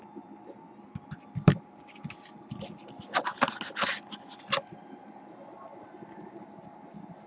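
Foil trading-card pack wrapper being torn open and crinkled by hand, with a sharp click about one and a half seconds in and a burst of crinkling around four seconds, then quieter handling of the card.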